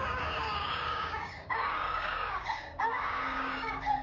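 Toddler crying in three long wails with short breaks, heard through a baby monitor's microphone over steady low noise; a steady low hum joins about three seconds in.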